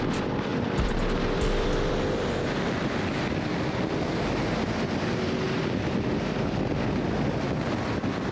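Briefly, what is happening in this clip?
Dodge Challenger Scat Pack's 392 (6.4-litre HEMI) V8 pulling hard under acceleration.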